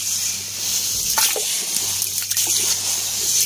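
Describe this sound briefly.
Hand digging through damp sand in a plastic toy dump truck's bed: a gritty scraping rustle with small scattered clicks, over a low steady hum.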